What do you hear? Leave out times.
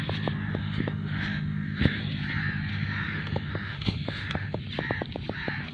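A flock of birds calling.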